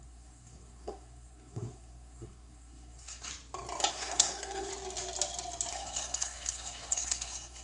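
Water being poured out for about five seconds, starting about three and a half seconds in, with a tone that falls slowly as it runs; a few soft clicks come before it.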